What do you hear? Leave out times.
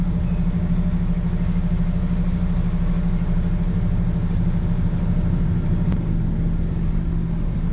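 Heavy truck engine running steadily with road or air noise.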